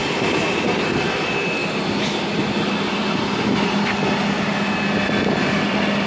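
Fire engine's engine running steadily close by, a continuous rumble with a low steady hum, broken by a few dull knocks in the second half.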